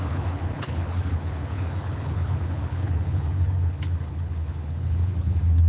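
Low rumble of passing road traffic, growing louder near the end.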